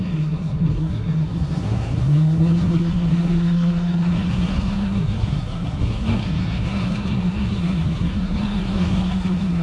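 Electric motor and gear train of a Traxxas TRX-4 RC crawler whining as it climbs a sandy rock slope. The pitch shifts with the throttle, stepping up about two seconds in and dropping near the end.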